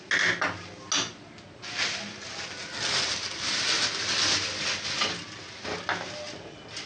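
A spoon and small ceramic dishes clinking a few times as spice powder is tipped into a bowl of rice flour, followed by a soft steady hiss for a few seconds and two fainter clicks near the end.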